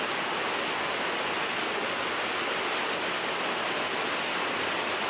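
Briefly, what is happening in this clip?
A steady, even hiss with a few faint soft ticks, no pitch and no rhythm.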